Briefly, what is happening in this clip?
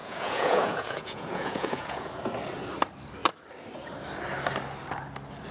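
Skateboards rolling on concrete ramps and banks, the rolling noise swelling and fading as the skaters carve.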